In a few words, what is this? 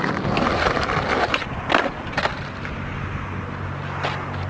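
skateboard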